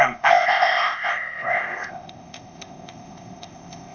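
Rooster crowing once: a short opening note, then one long call that falls in pitch at its end, about two seconds in all.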